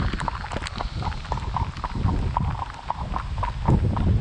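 A horse's hooves clip-clopping on a tarmac lane in a steady, even rhythm as she is ridden along.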